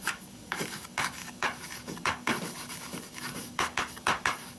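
Chalk writing on a chalkboard: a dozen or so sharp taps and short scrapes at an uneven pace as a line of words is written out, with a pause of about a second midway.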